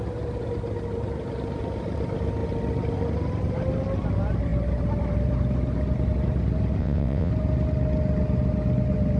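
Inboard diesel engine of a wooden abra water taxi running: a low rumble under a steady whining tone that dips and then climbs a little about three and a half seconds in. It grows slightly louder toward the end.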